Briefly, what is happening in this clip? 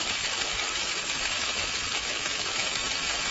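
Dry esparto grass strands rustling and crackling faintly as they are plaited by hand, over a steady hiss.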